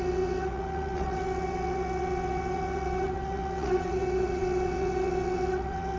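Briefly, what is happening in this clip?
Mazak Quick Turn Nexus 250-II CNC lathe running with a steady humming drone.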